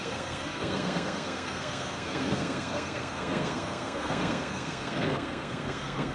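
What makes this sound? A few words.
car interior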